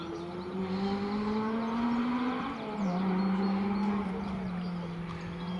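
Honda Civic Type R rally car engine accelerating hard, its note climbing steadily, then dropping at a gear change about two and a half seconds in and pulling on at a steadier pitch.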